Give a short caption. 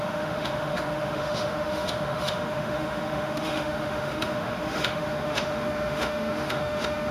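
Whittling knife slicing chips off a small carved wooden bird: short, crisp cuts and scrapes at irregular intervals.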